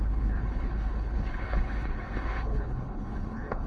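Steady low rumble of a car's engine and tyres heard from inside the cabin while driving, with a single sharp click near the end.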